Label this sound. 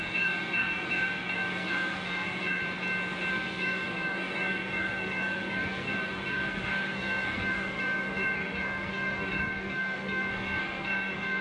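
train bell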